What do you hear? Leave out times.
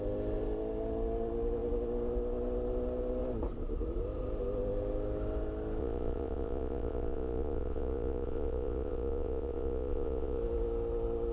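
BMW S1000XR's inline-four engine running under way from the rider's seat.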